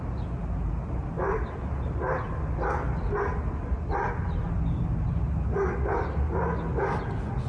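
A dog barking off and on, about nine short barks in two groups, over a steady low rumble.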